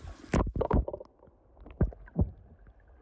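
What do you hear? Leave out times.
Shallow pool water splashing and sloshing as toys are pushed through it.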